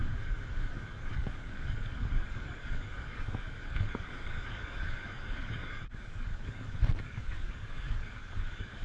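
Wind buffeting the action-camera microphone: a low, gusty rumble that rises and falls without letting up.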